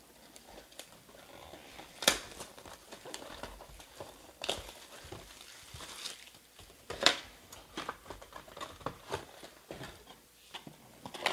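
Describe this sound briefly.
Sealed cardboard trading-card boxes being handled and restacked on a table, with crinkling of packaging and light knocks in scattered short bursts.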